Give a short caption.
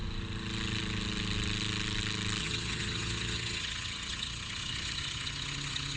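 Race car engine heard from inside the stripped cabin, running hard at high revs.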